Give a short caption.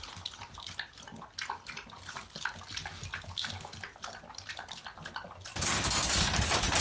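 French bulldogs drinking and eating from their bowls: faint, irregular lapping and small clicks.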